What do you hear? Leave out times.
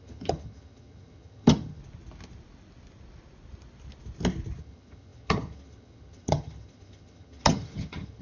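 Stretchy slime with foam beads being pressed and kneaded by hand on a table.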